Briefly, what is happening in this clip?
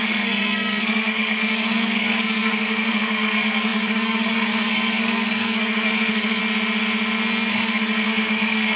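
3DR Iris+ quadcopter's four electric motors and propellers running in flight, a loud steady drone with a strong low hum, heard up close from the camera mounted on the aircraft.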